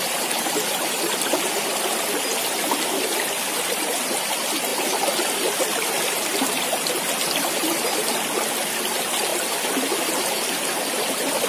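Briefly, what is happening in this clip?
Small, shallow creek flowing steadily over rocks: a constant, even wash of running water.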